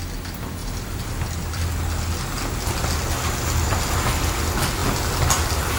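Model freight train headed by two Piko Railion class 189 electric locomotives running along the track. It gives a low hum with a light clicking and rattling of wheels over the rails, growing gradually louder as the locomotives and loaded wagons roll past.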